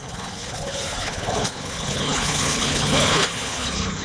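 Small motorcycle engine running, revving up for about a second and a half from around two seconds in, then easing back, amid street noise.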